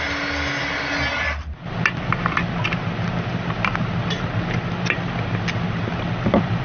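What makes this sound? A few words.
foot switch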